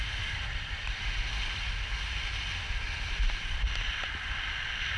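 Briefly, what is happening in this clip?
Steady rush of air over a camera's microphone during a paraglider flight: a deep rumble with a hissing band above it, and a few faint clicks.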